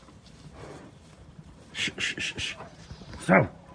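A person calling a calf with hushing sounds: four quick hissing 'ch' calls about two seconds in, then one drawn-out call falling in pitch near the end.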